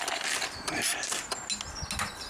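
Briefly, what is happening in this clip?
Lumps of coal clinking and rattling as they are scooped and dropped into the firebox of a 5-inch gauge miniature steam locomotive.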